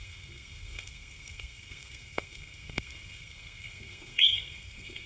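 A small frog giving a single short whistled call about four and a half seconds in, sweeping quickly upward in pitch.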